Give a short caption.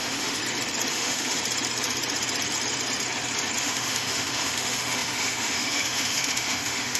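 Needle loom for narrow webbing (cotton tape, seat-belt webbing, niwar) running at speed: a fast, steady mechanical clatter with a steady hum underneath.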